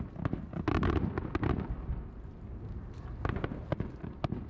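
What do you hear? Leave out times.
Fireworks display: a continuous stream of crackling and popping shells over a low rumble of booms.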